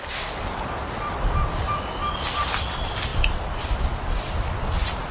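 An insect calling in a steady high-pitched pulsing chirp, about four pulses a second, starting about half a second in, over a low rumble and a few faint clicks.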